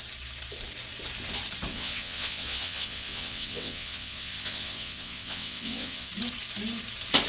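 Melted butter with herbs sizzling and crackling in a frying pan, with a sharp knock near the end.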